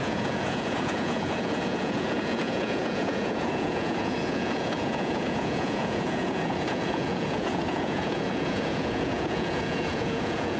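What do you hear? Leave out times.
Loud, steady rush of a freight train's cars rolling past on the rails, with faint high whining tones from the wheels.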